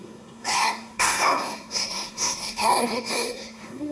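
Laughter in a string of breathy bursts: one short burst, a brief pause, then a run of about six laughs over two seconds.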